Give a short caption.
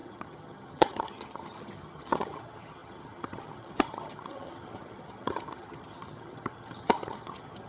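Tennis rally: a ball struck back and forth by racket strings and bouncing on the hard court.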